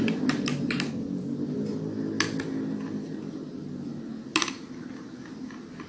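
A long spoon clinking against a tall glass while stirring a thick watermelon smoothie. There is a quick run of taps in the first second, another about two and a half seconds in, and the sharpest tap about four and a half seconds in. Underneath runs a low hum that slowly fades.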